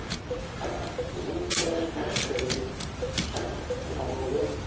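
Plastic clicks from a windshield wiper blade being handled and fitted onto its wiper arm: one sharp click just under two seconds in, then several lighter clicks over the next couple of seconds.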